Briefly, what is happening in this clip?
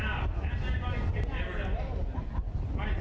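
Indistinct talking, with voices coming and going throughout, over a steady low rumble.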